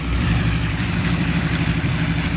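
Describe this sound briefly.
Ilyushin Il-14T's ASh-82T fourteen-cylinder radial piston engines running on the ground with propellers turning, a steady deep drone.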